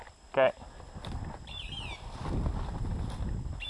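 Footsteps and brush rustling as a person walks through thick young conifer and brush cover, heavier in the second half. A faint high chirp falling in pitch comes twice, about two seconds apart.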